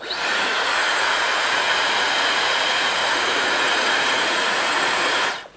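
Dyson Supersonic hair dryer running at full blast: a steady, loud airflow noise with a high-pitched whine over it. It switches on just after the start and cuts off shortly before the end.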